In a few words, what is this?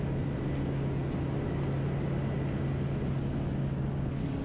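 outboard motor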